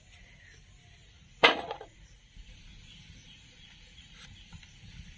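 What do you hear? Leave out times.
Pumpkin being cut up on a boti and with a knife.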